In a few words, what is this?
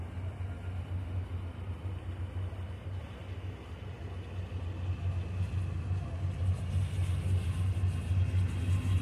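motor yacht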